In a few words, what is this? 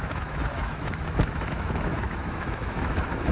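wind noise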